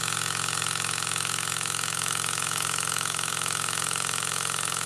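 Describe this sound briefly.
PM Research Peanut Rider Stirling hot-air engine running steadily on its burner flame, an even mechanical running sound with no change in speed.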